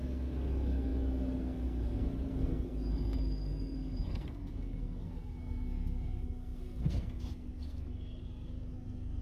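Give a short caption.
Bus engine and road rumble heard from inside the passenger cabin of a moving London bus, the engine note rising and falling as it speeds up and slows.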